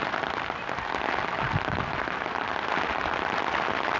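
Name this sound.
rain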